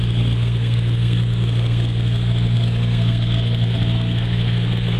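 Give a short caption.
Bellanca Super Viking's six-cylinder piston engine and propeller droning steadily inside the cabin during the climb after takeoff, with a steady rush of air over the airframe.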